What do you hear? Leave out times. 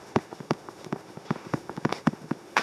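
Irregular light clicks and taps of a stylus on a tablet screen during handwriting, with a couple of brief scratchy sounds.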